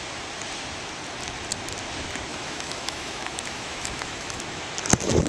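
Steady wash of heavy storm surf breaking and foaming over a rocky shore, with scattered small ticks of drops striking the camera. A few loud bumps of handling on the microphone come near the end as the camera swings.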